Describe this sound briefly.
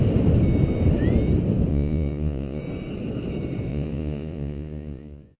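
Wind buffeting the microphone in flight, with a paragliding variometer beeping over it in short high tones and rising chirps, the sound it makes when the glider is climbing in lift.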